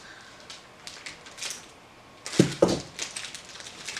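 Plastic snack wrapper of a fruit strip crinkling as it is cut with scissors and pulled open by hand. Two loud thumps come close together about two and a half seconds in.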